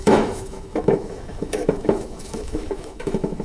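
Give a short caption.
Small scraping clicks and rustles of a metal tool and gloved hands working a rubber fuel line off a lawn mower carburetor.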